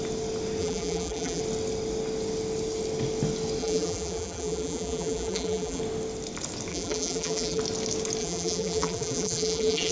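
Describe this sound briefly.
Breaded pork cutlet deep-frying in a small pan of hot oil.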